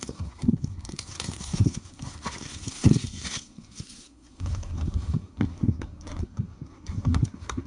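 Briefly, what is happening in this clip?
Hands unwrapping and opening a cardboard trading-card blaster box: plastic wrap crinkling and tearing and the cardboard flap being worked open. Irregular knocks and thumps come as the foil card packs are pulled out and set down on the table.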